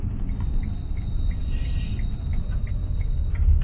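Camper van driving, with a steady low engine and road rumble heard inside the cab. A light, even ticking about three times a second runs alongside it, typical of the turn indicator while turning right.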